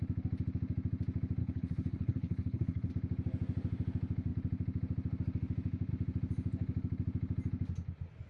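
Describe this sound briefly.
Yamaha XMAX 250's single-cylinder four-stroke engine idling through an F2Racing big-volume aftermarket exhaust, with a steady, even pulse.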